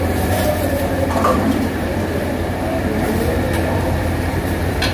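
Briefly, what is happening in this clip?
A steady low hum and rumble of the food shop.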